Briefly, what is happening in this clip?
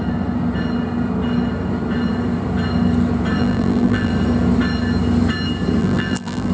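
Amtrak Pacific Surfliner passenger train running past close by: a steady, loud rumble of the bi-level cars on the rails, with a low diesel engine drone underneath.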